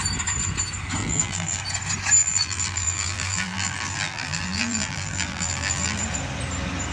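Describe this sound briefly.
Heavy diesel earthmoving machinery at work: a steady low engine drone with clanking throughout.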